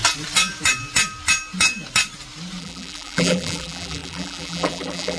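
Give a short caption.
Food sizzling on the hot steel plate of a stainless-steel electric flat-top griddle while it is being seasoned.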